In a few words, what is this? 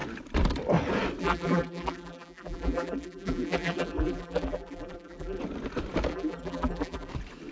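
bicycle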